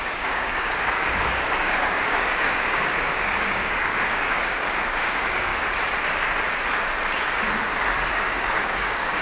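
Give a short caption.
Audience applauding.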